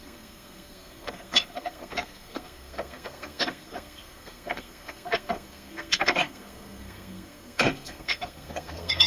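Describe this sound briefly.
Irregular metallic clicks and clanks of a ball joint separator being fitted and worked onto the steel lower control arm ball joint stud, tool jaws knocking against the arm and the stud's nut.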